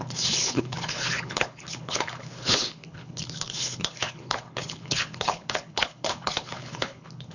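A metal spoon scraping and clicking in an aluminium foil tray as fried rice is scooped up, with chewing between scoops.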